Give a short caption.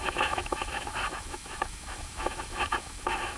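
Tandem paraglider launch heard from a harness-mounted camera.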